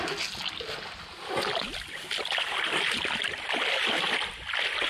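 Shallow muddy ditch water splashing and sloshing in uneven bursts as people wade and grope in it by hand, busier from about one and a half seconds in.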